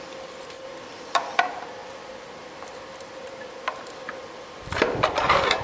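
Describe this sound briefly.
Metal wrenches clinking and clicking against bolts and an aluminium bracket as the bracket bolts are undone, in scattered sharp taps.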